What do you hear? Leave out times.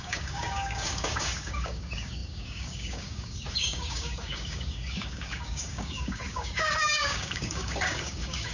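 Chickens clucking among a flock of Muscovy ducks, over a steady patter of dripping water.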